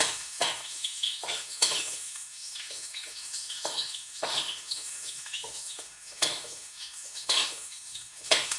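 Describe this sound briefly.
Garlic cloves and ginger strips sizzling in hot oil in a wok, with a spatula scraping and knocking against the wok as they are stirred.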